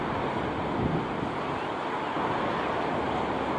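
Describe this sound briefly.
Steady noise of wind and surf.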